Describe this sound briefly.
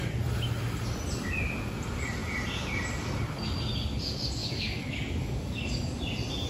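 Songbirds chirping in short repeated calls over a steady low outdoor background.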